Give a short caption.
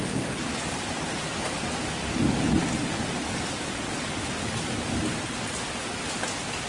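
Heavy rain falling steadily.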